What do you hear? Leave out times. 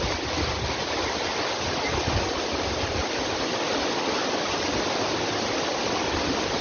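Steady rushing of a small rocky stream spilling over little cascades.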